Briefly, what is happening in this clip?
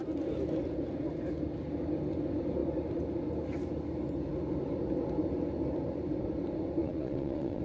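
Spinning reel being cranked steadily, a continuous whir, as a cast lure is retrieved.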